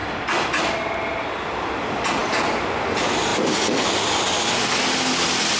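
JR Shikoku train moving along the platform, its wheels clicking over the rail joints in pairs, three times. A rushing rumble builds from about three seconds in.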